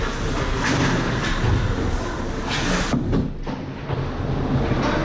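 Ice hockey play on a rink: skate blades scraping the ice and sticks clattering over the arena's steady rumble, with a few sharp knocks of stick, puck or boards.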